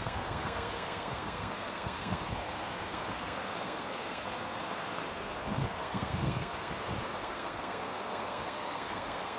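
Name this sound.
insects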